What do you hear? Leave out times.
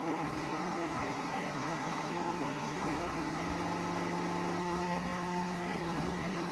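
Electric countertop blender blending strawberries and milk into a milkshake.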